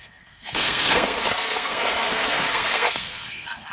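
Model rocket motor igniting and launching the rocket off its pad: a sudden loud rushing noise about a second in that lasts a couple of seconds, then fades as the rocket climbs.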